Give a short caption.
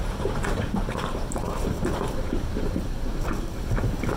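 A person chewing a hot-sauce-coated wing, heard only as faint, irregular mouth clicks.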